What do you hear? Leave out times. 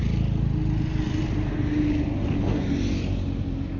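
A motor vehicle passing by on the road.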